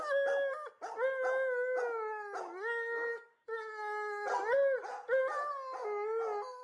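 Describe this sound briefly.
Doberman howling.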